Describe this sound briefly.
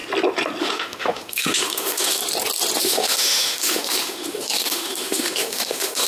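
Close-miked eating: continuous chewing and biting with crunching, a dense run of small clicks.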